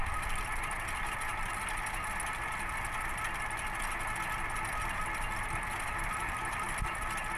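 Mini combine harvester running steadily, its engine and header mechanism turning, with a single sharp knock near the end.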